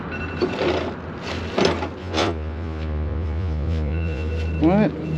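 Rummaging in an open metal toolbox and lifting out a plastic-wrapped bundle: crinkling plastic and light rustles and clatter from the tools, in a few short bursts over a steady low hum.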